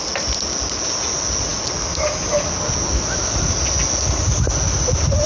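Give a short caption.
Steady, high-pitched chorus of insects calling in the dry grass.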